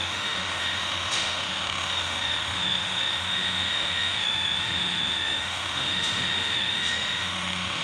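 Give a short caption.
Corded electric clippers buzzing steadily with a high motor whine as they trim the hair of a cow's tail switch.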